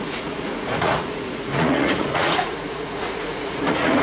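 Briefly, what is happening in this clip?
Puppies scuffling over a rope toy on a tile floor: rustling and scrabbling in a few short spells.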